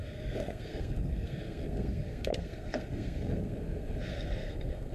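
Mondraker Panzer fat bike riding over a gravel dirt trail: wind buffets the onboard camera's microphone over the low rumble of the fat knobby tyres. A sharp knock about two and a half seconds in and a lighter one half a second later, as the bike rattles over the rough ground.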